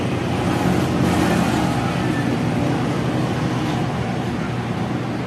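Highway traffic passing close by: the steady engine and tyre noise of road vehicles, easing slightly toward the end.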